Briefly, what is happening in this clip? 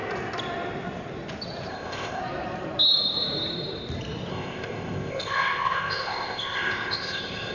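Basketball game in an echoing indoor gym: a ball dribbled on the hardwood court among players' and spectators' voices.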